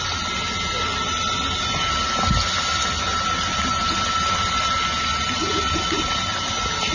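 Meat pieces deep-frying in a wok of hot oil on a gas burner: a steady sizzle, with a thin steady tone above it and a short low bump about two and a half seconds in.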